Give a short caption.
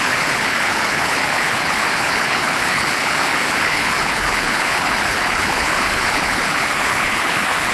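River water rushing over rocks: a steady, unbroken rush.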